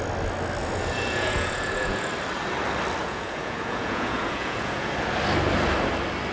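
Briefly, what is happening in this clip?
Steady road noise from traffic on a highway.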